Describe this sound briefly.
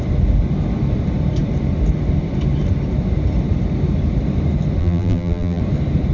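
Boeing 757-200 taxiing at idle thrust, heard inside the cabin as a steady low rumble with a faint high engine whine over it.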